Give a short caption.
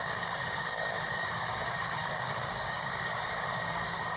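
Mil Mi-17 military transport helicopter flying past: its turboshaft engines and main rotor, with a thin turbine whine and a steady rotor beat.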